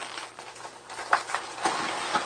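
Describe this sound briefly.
Vinyl and fabric of a small tote bag rustling and crinkling as it is turned right side out by hand.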